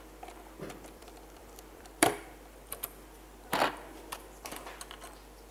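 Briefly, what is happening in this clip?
Plastic Lego Technic parts clicking and knocking as they are handled and fitted together: scattered, irregular clicks.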